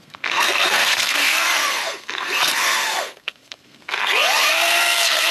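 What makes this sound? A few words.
chainsaw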